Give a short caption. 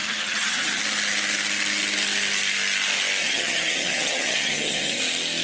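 A machine's engine running steadily, its pitch slowly sinking.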